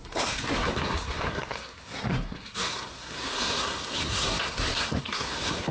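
Things being handled and rummaged through: irregular rustling and clattering, with sharp knocks about two seconds in and again near the end.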